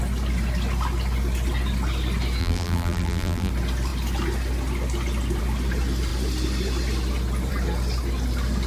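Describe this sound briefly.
Aquarium water bubbling and trickling steadily over a low, steady hum from the tank's pump or filter.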